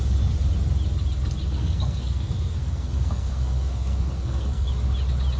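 A steady low rumble with wild birds chirping over it in short, high, repeated notes, some sliding down.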